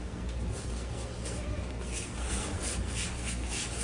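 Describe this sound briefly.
Light handling noises.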